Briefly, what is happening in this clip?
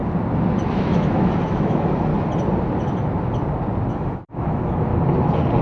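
Steady road traffic noise from a highway.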